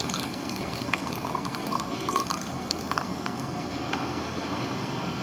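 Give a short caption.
Thick mango lassi being poured into a glass tumbler, a steady pouring of a heavy liquid.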